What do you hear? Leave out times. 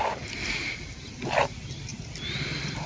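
Goat being hand-milked from one teat into a steel pot.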